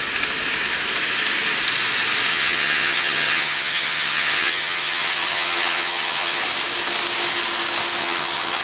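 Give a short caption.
KATO N-gauge 115-series model train running on layout track: a steady rolling hiss of wheels on rail with a faint steady hum.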